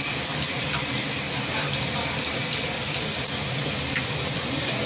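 Youtiao dough sticks deep-frying in a large pan of hot oil: a steady sizzle with small crackles throughout.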